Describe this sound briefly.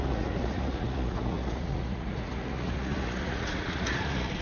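Chevrolet S10 pickup driving at speed.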